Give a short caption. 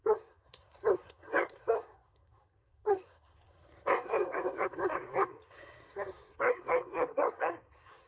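Livestock guardian dog barking repeatedly at another dog, in short runs of barks with brief pauses between them.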